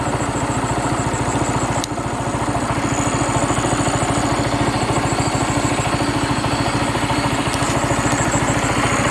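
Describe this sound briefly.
Motorcycle engine.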